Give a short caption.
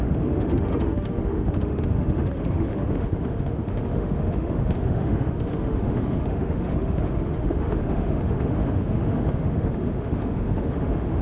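Ice boat runners rumbling and hissing steadily over clear lake ice at speed, with wind buffeting the microphone.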